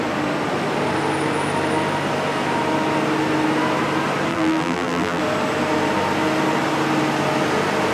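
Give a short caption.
Fletcher 3100 Series roof bolter running, a steady continuous machine drone with a constant hum.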